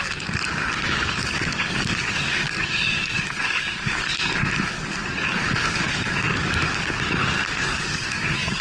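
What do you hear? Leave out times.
Skis running through deep powder snow: a steady hiss and rush of snow, with scattered short knocks and scrapes.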